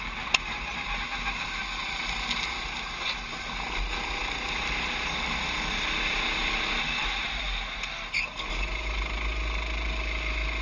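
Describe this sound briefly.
Racing kart engine at racing speed, picked up by an onboard camera, its pitch rising and falling through the corners.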